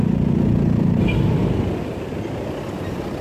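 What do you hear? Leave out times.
Motorcycle engine running under way with road and wind noise.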